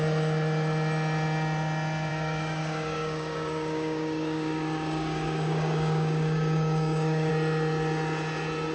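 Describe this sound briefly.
Petrol-engined Vario Bell 212 radio-controlled scale helicopter in flight, its engine and rotors running at a steady pitch.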